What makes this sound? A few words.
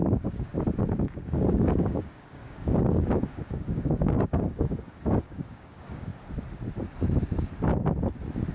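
wind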